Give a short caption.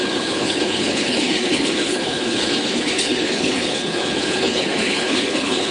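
Amtrak Auto Train's enclosed auto-carrier railcars rolling past close by, a loud, steady rumble of steel wheels on rail with faint repeated clicking over rail joints. A thin, steady high whine runs beneath it throughout.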